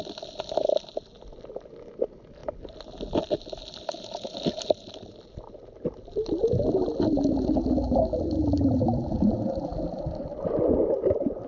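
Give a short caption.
Muffled underwater water sound while snorkeling on a reef: gurgling and bubbling with a low rumble and scattered crackling clicks, broken by long bursts of hiss.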